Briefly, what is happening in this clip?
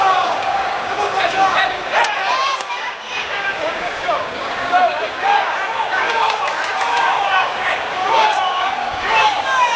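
Many spectators and coaches talking and shouting over one another throughout.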